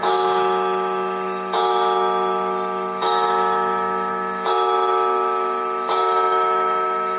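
Pendulum wall clock striking the hour on its coiled wire gong: six strikes about a second and a half apart, each ringing and slowly fading before the next.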